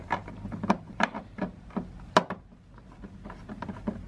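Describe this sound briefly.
Irregular sharp clicks and taps of hard plastic as fingers grip and work the fog-light grille trim on a car's front bumper, feeling for its retaining clips.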